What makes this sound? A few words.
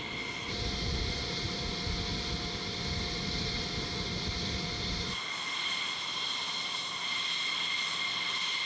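jet engine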